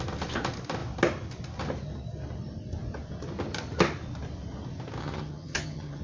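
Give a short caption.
Plastic fairing panels of a Kymco Super Z 125 scooter being pressed and worked into place by hand.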